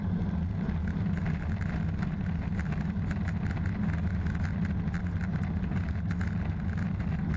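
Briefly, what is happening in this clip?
Wind buffeting an action camera's microphone on a road-bike descent at 40 to 55 km/h, a loud steady low rumble.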